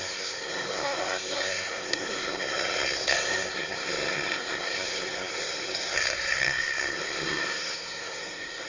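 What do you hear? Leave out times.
Pit bike engine revving hard, its pitch climbing and dropping over and over through the gears, heard close up from the bike itself with other bikes running around it.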